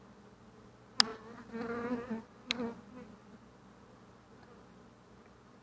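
A honey bee buzzing close by for about a second, its pitch wavering, set between two sharp taps; a brief second buzz follows the second tap.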